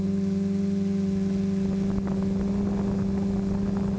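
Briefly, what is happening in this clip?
Home-built Mavic-clone quadcopter's motors and propellers humming at a steady, constant pitch, heard from the drone's own onboard camera.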